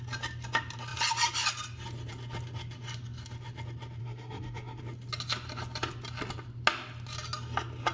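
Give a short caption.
Old silicone sealant being scraped and rubbed off the joint between a marble shower wall and the floor: irregular scratchy strokes, with a steady low hum underneath.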